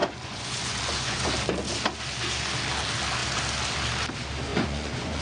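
Wok station at full heat: a steady loud hiss of the gas burner and frying, broken by several sharp metal clanks of the ladle against the wok, over a low steady hum.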